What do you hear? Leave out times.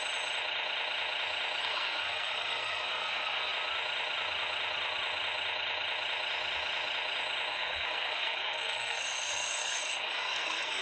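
Radio-controlled 1/14-scale construction model running with a steady mechanical sound.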